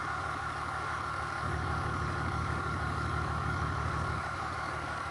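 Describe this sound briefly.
BMW 330xd E46's three-litre straight-six diesel idling, with a steady whirring, blender-like noise, a bit like a chain, heard as a high whine over the idle. The owner wonders whether it comes from the accessory-belt tensioner pulley, which seems to move.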